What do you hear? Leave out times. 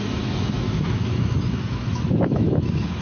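Steady low engine and road noise heard inside a car's cabin as it creeps along slowly.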